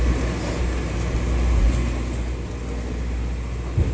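Sightseeing boat's engine running with a steady low hum. A low thump comes about four seconds in.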